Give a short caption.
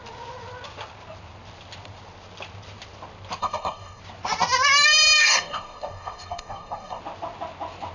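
Goats bleating.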